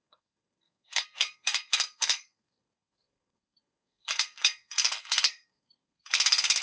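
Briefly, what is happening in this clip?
Impact wrench running water jacket plugs into an LS engine block to seat them: a few short trigger pulls.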